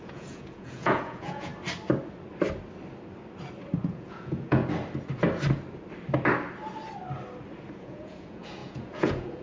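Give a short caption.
Chef's knife shaving the peel off an upright daikon radish and cutting it into chunks on a wooden cutting board: scraping strokes and irregular knocks of the blade against the board.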